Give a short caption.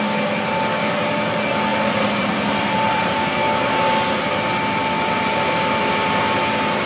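Plant-room machinery around a chiller running.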